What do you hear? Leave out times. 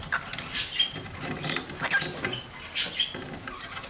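Small pet parrots, a budgie and a cockatiel, making short high chirps and squeaks, a few of them quick rising calls, mixed with scattered sharp clicks.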